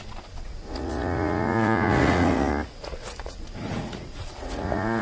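A large farm animal calling: one long call of nearly two seconds about a second in, and another starting near the end.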